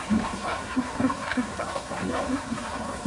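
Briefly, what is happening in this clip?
Aquarium water bubbling and gurgling continuously.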